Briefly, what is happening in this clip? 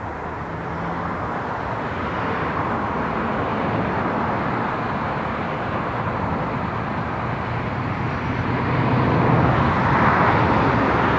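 Steam locomotive working a passenger train at a distance.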